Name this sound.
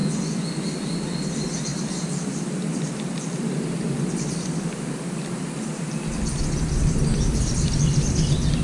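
outdoor ambience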